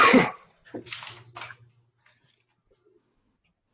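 A person's voice: one short loud burst right at the start, then a few softer, breathy sounds.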